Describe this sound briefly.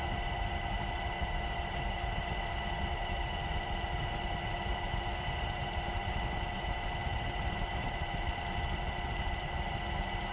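Steady engine drone heard from inside an aircraft.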